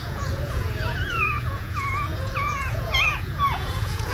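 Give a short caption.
Young puppies whimpering, with many short high-pitched squeaky cries one after another.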